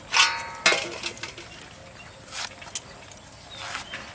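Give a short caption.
Young raw pumpkin being sliced against the upright blade of a boti, with a few short crisp cutting sounds.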